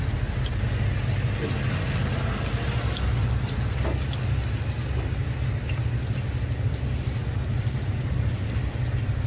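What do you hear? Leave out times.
Glutinous rice honey hotteok sizzling in shallow oil on a flat griddle.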